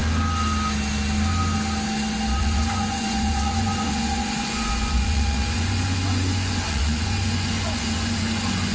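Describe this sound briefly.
Caterpillar wheel loader's diesel engine running under working load.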